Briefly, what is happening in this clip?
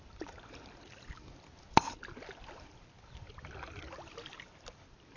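Kayak paddling.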